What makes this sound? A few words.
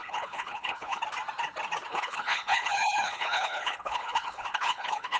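rooster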